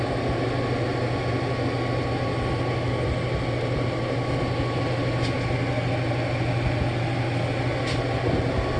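Steady low hum with an even background hiss, unchanging throughout, with two faint light clicks in the second half.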